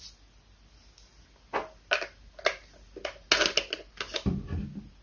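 Small clicks and taps from handling a skincare bottle and cotton pads, with a soft low thump about four seconds in.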